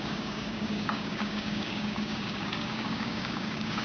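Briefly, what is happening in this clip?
Pickup truck towing a loaded equipment trailer pulling away on a wet street: a steady engine hum under the hiss of tyres on wet pavement.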